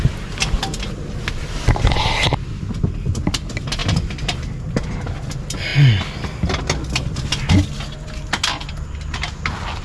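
Scattered knocks and clicks of someone climbing down a telescopic aluminium ladder from a vehicle rooftop tent, with a louder clatter about two seconds in and a low steady rumble underneath.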